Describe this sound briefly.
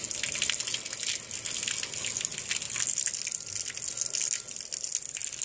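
Steady rain falling on concrete: a continuous hiss with many fine drop ticks.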